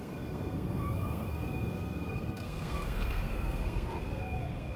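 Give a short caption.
Zero SR/F electric motorcycle riding at speed.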